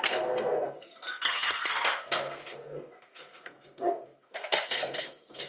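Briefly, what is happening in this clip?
Ceramic dinner plates and cutlery clattering as they are gathered and stacked on a glass-topped table: a busy run of sharp clinks mixed with louder, duller knocks and rubs.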